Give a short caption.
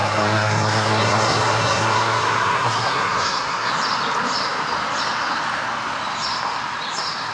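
Street traffic: a vehicle's engine hum and tyre noise slowly fading.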